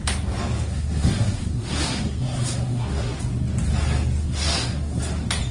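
A person breathing hard through nose and mouth during a bodyweight floor exercise, with short forceful breaths about one or two a second. A low steady hum runs underneath.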